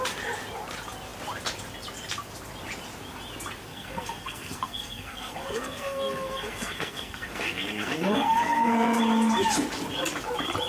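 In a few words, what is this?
cow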